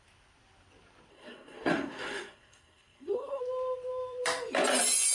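A metal kitchen spatula clattering and scraping: a sharp clank about two seconds in, then a loud harsh rasp near the end.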